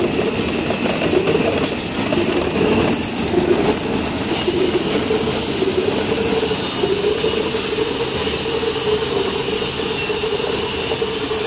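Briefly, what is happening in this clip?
Tube ice machine running under test: the steady mechanical hum and hiss of its Bitzer piston compressor and air-cooled condenser fans.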